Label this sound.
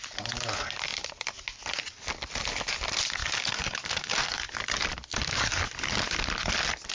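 plastic bag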